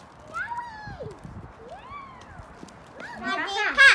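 A young girl's high voice calling out in three separate rising-and-falling whoops of glee, then excited children's chatter near the end.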